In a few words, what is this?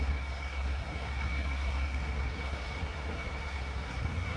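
fire engine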